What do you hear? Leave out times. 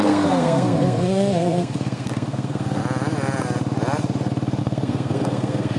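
Dirt bike engine revved up and down in about five quick rises and falls.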